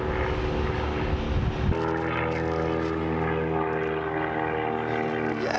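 A steady engine drone, with a deep rumble that gives way to a different set of steady tones about two seconds in.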